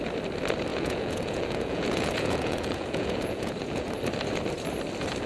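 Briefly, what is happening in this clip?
Mountain bike riding down a dirt single track, heard from a helmet camera: wind rushing over the microphone with tyres rolling on dirt, and scattered clicks and knocks from the bike's chain and frame rattling over the bumps.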